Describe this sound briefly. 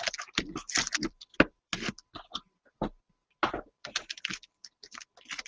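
Irregular clicks, taps and rustles of a cardboard trading-card box being opened and handled, with its lid lifted off and the foil pack inside taken out and crinkled in the hands.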